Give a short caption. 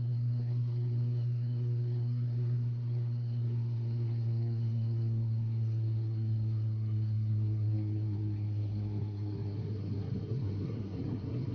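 Cabin drone of an ATR 72-600's Pratt & Whitney PW127M turboprops and six-blade propellers during the climb-out, heard from a seat beside the engine: a loud, steady, low hum.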